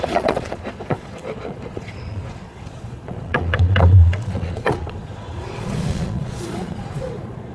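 Silicone whisk stirring batter in a glass mixing bowl, with scattered light taps and clicks against the bowl, most of them in a cluster around three and a half to four and a half seconds in.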